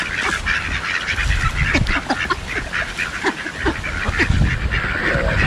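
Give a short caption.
A flock of mallards and white domestic ducks quacking and chattering over one another, many short calls overlapping without a break, as they crowd in begging for food.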